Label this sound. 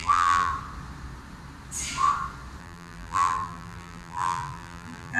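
breathing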